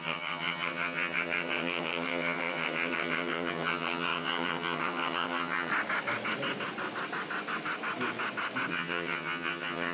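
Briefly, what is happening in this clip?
Model train running on a layout track.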